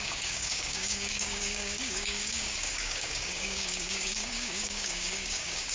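Steady rain falling, a dense even patter of raindrops on the surfaces around.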